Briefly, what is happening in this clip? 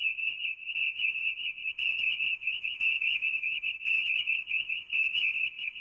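A continuous high whistle-like tone that wavers quickly in pitch and loudness.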